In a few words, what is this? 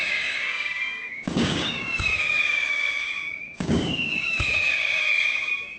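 fireworks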